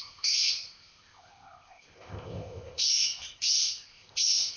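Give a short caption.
A colony of zebra finches calling: many short chirps overlapping one another, thickening into dense spells of chatter now and then.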